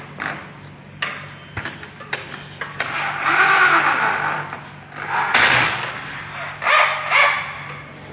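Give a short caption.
A soft-faced mallet knocks a quick series of times on frame-fixing screws in a UPVC window frame.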